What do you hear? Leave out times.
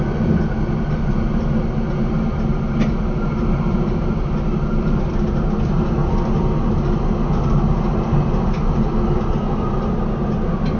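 BN GTL8 tram running over a steady low hum, its drive whine falling slowly in pitch as it slows for a stop.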